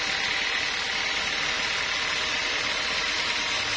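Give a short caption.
Band sawmill running with a steady high whine over a mechanical hum.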